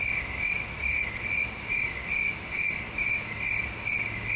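A cricket chirping steadily, about two and a half short chirps a second.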